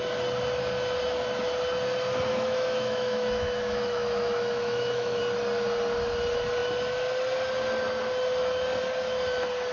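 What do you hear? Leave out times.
Warrior 3-by-21-inch, 7-amp variable-speed belt sander running and sanding deck boards.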